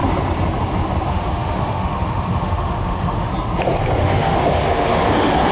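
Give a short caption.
Steady rumble of a Sotetsu electric commuter train running on the track.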